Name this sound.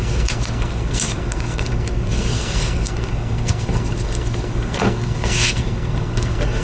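shrink wrap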